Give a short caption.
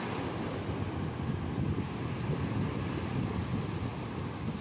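Ocean surf breaking and washing up a sandy beach in a continuous rush, with wind buffeting the microphone.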